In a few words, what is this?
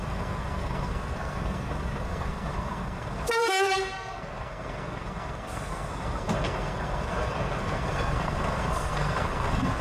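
diesel railcar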